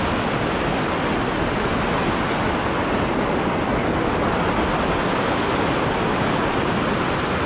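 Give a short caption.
Ocean surf breaking and washing up over the sand in a continuous rush, swelling and easing slowly.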